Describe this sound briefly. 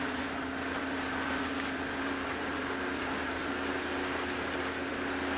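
Motorboat engine running steadily, heard from on board, with a steady hum that wavers slightly in pitch. Wind and water rush past.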